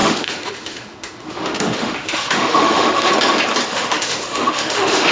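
Clear plastic packaging crinkling and crackling as hands handle it and open it up. There is a short lull about a second in.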